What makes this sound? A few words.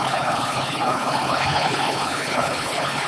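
tractor engine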